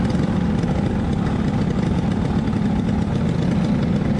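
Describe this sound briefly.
Racing go-kart engine running, heard from on board the kart. The pitch rises a few times early on.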